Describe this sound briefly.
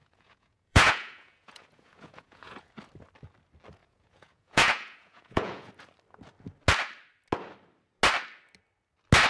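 Smith & Wesson Model 1 tip-up revolver in .22 Short, fired one shot at a time with a pause between shots for cocking the single action.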